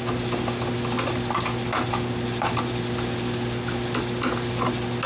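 Screwdriver working the terminal screws of a light-fixture base, making small irregular metallic clicks and ticks as the tip seats and turns on the screw heads. The wires are looped around the screws.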